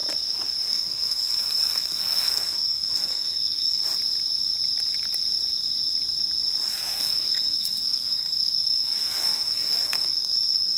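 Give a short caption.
Insects chirring steadily in one unbroken high-pitched drone, with faint scattered clicks and rustles.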